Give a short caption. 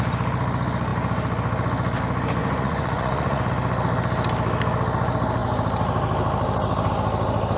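Compact diesel tractor engine running steadily under load while driving a rear-mounted rotovator tilling the soil.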